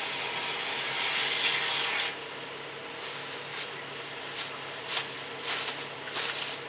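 A portable ventilation blower hums steadily under a rough scraping hiss that lasts about two and a half seconds and cuts off sharply, followed by a string of light knocks and clacks from hand work with tools and parts.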